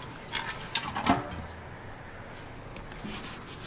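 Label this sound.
cloth rubbing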